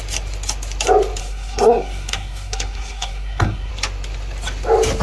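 Irregular light clicking of a screwdriver turning the ground screw in a metal electrical box, with a dog giving a few short barks in the background.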